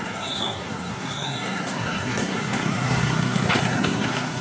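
Asian elephant breaking wind as its tail is pulled: a low, pulsing rumble that starts about halfway through and lasts about two seconds.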